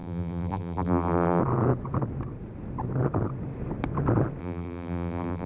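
Wind buffeting the microphone in irregular gusts over a low steady hum while a bikeshare bicycle is ridden, with a few sharp clicks and rattles, one clear click about three and a half seconds in.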